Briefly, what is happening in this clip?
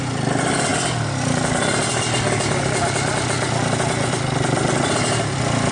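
Kawasaki Ninja two-stroke drag-bike engine with an expansion-chamber exhaust running loudly on its first start with a new tune, its pitch wavering with throttle and dipping briefly a few times.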